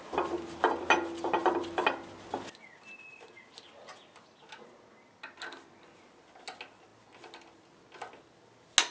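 Metal clinks and scattered clicks as a steel alternator bracket is fitted to the engine. About eight and a half seconds in, a hand ratchet starts turning one of its bolts, a quick even run of sharp clicks, about five a second.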